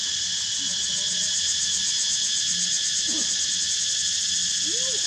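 Steady, high-pitched chorus of insects, with a fast, even pulsing trill riding on top for a few seconds. A couple of faint, short, bending calls come through underneath, about three and five seconds in.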